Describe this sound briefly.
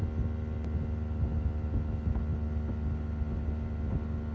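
Two-stroke Mercury 90 outboard pushing a 17-foot speedboat at about 30 mph, a steady drone.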